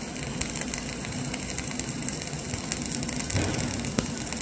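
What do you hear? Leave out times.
Flux-cored arc welding arc burning continuously during a vertical fillet weld, a steady dense crackling with a low hum underneath.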